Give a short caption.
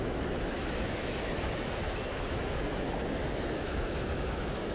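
Ocean surf breaking and washing through shallow water close around the microphone, a steady rushing wash, with wind buffeting the microphone.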